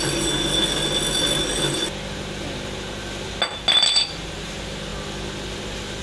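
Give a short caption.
Bench grinder running with a metal hydraulic-pump end plate pressed against its wheel.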